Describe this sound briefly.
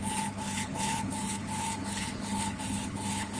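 K40 CO2 laser engraver raster-engraving.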